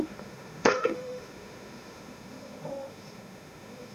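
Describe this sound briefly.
Honeybees buzzing around an opened hive.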